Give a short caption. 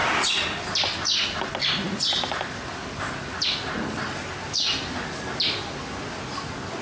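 Birds chirping.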